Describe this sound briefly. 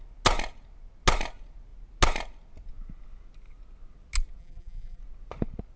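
CZ P10F pistol fired in a timed qualification string.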